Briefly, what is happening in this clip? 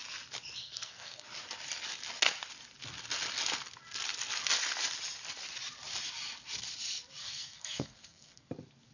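Black plastic mailer bag crinkling and tearing as it is pulled open by gloved hands, with irregular rustling and a few sharp crackles.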